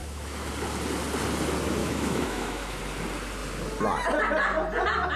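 Small sea waves washing onto a pebbly beach: a steady rush of water. About three and a half seconds in, a louder, choppier sound rises over it for about a second.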